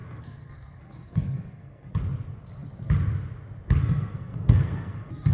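A basketball being dribbled on a hardwood gym floor, thudding about every three-quarters of a second, with several short, high sneaker squeaks on the floor in between.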